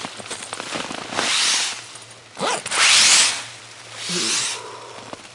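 Tent door zipper being pulled open in three strokes, each a short rising zip, the middle one loudest.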